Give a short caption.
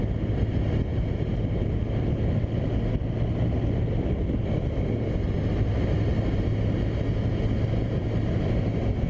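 Motorcycle engine running steadily while riding up a winding mountain road, with wind rushing over the microphone.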